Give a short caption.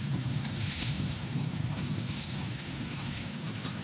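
A steady low rumble of background noise, with faint splashes and small clicks of shallow water as monkeys wade in a muddy puddle.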